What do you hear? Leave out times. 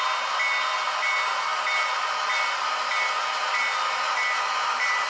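HO-scale model diesel locomotive's onboard sound playing through a small speaker.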